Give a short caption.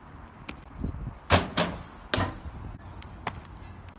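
Short, sharp thuds and slaps of a parkour runner's trainers and hands striking paving and stone as he runs, vaults and lands. There are several separate hits.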